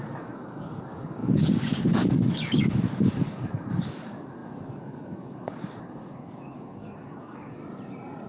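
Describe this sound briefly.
A steady, high-pitched insect chorus of crickets or cicadas.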